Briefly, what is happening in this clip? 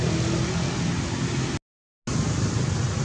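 Steady outdoor background noise.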